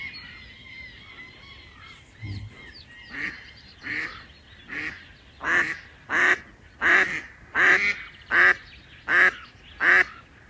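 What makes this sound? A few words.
duck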